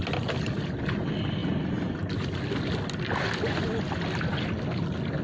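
Small wooden fishing boat's engine running steadily as a low rumble, with a few faint clicks.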